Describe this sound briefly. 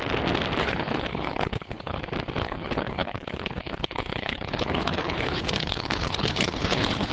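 Wind noise from airflow buffeting the microphone of a camera mounted on a hang glider in flight: a loud, steady rush.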